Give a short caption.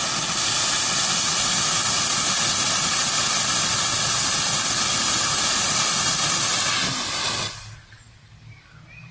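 Fountain jets hissing and splashing steadily.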